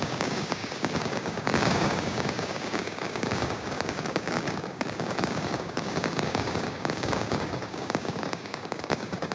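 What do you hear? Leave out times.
Mascletà firecrackers going off in rapid, unbroken strings of loud bangs.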